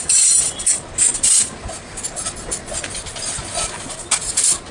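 Graphite pencil strokes scratching on drawing paper, a handful of short strokes in quick succession, then an eraser rubbing briefly on the paper near the end.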